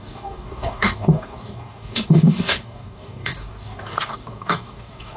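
Metal fork and spoon clicking and scraping against a plate as noodles are twirled, with wet eating sounds between. The clicks come at irregular moments, and a cluster about two and a half seconds in is the loudest.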